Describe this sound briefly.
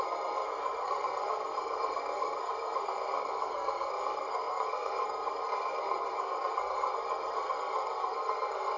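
Amewi Arocs 1:16 RC tipper truck running with a steady, even mechanical hum.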